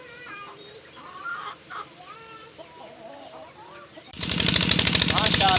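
Chickens clucking softly. About four seconds in, a loud, steady engine sound cuts in abruptly.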